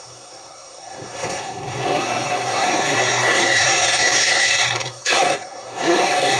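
Wood lathe running while a hook cutter on a hollowing tool cuts into the end grain of a spinning soft-wood blank. The scraping cut starts about a second in and builds up loud. It breaks off briefly with a sharp knock about four and a half seconds in, then resumes near the end.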